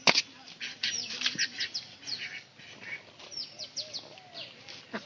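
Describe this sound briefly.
Small birds chirping: many short, high, falling notes, repeating throughout.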